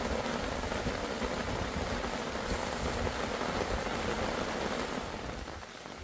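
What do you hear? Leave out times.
Heavy rain pouring down steadily.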